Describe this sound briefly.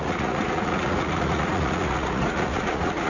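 Belt-driven rice huller with a bran sieve running steadily, a continuous mechanical drone overlaid with the hiss and rattle of grain and husk pouring through the machine.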